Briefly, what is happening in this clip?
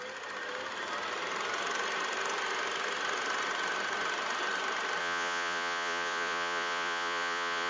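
16 mm film projector running.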